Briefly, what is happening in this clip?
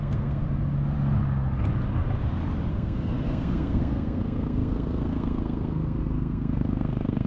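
A motor vehicle's engine running while riding along a road, its pitch shifting a little, over steady wind and road noise.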